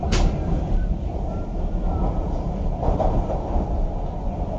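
Interior of an MTR Kwun Tong Line Q-Train (CRRC Qingdao Sifang) metro car in motion: a steady low rumble from wheels and running gear. A sharp click comes about a third of a second in, and a brief louder rattle about three seconds in.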